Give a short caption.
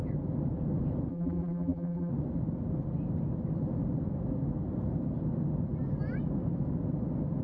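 Steady cabin noise of an airliner in flight: the jet engines and rushing airflow make an even, loud rumble weighted to the low end, with a faint steady hum above it.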